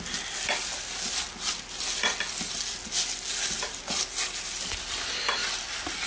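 Raw minced lamb mixture being kneaded and mashed by a hand in a plastic glove in a steel pot, in irregular strokes, with a few sharp clicks.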